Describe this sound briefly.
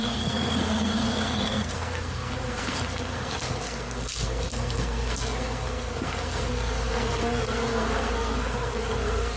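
Honey bees buzzing in numbers, a steady hum, first from bees feeding at an open-feed bucket of sugar water.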